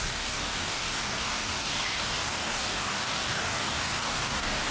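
Steady rushing of water falling at Katiki waterfall, getting gradually a little louder.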